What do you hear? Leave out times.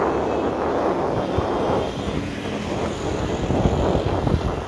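Busy city street traffic heard while riding along: a continuous mix of auto-rickshaw, car and truck engines and tyres.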